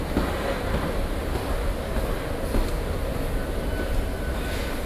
Xinpu Station, Banqiao District - walking into the MRT station
walking into the MRT station
Binaural recordings, Sony PCM D50
New Taipei City, Banqiao District, 東西向快速公路八里新店線